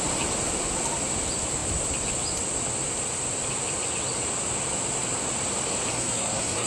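A steady, high-pitched insect chorus over an even background hiss.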